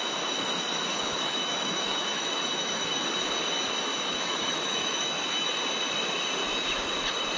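Rushing water of a river rapid, a steady even rush, with steady high-pitched whining tones above it.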